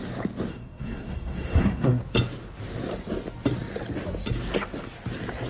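Slime being squeezed and kneaded by hand, giving a steady run of irregular sticky clicks and pops, with the sharpest pop about two seconds in.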